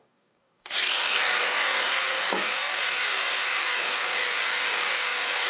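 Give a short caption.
Corded electric drill boring a quarter-inch bolt hole, running at a steady speed. A few light clicks come first.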